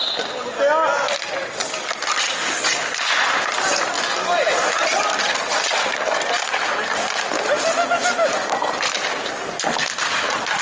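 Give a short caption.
Inline hockey play: skate wheels rolling on the court surface, with sticks and puck clacking in many sharp knocks, and players and spectators calling out.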